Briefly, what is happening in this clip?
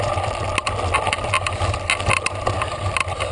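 Mountain bike riding fast over a loose gravel and dirt trail: a steady rumble and crunch of the tyres with constant irregular rattling and knocking from the bike over the rough surface.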